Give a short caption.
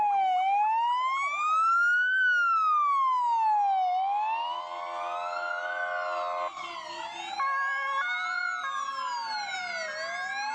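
Several fire engine sirens sounding as a convoy passes.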